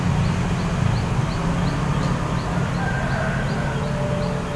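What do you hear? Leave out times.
Outdoor background.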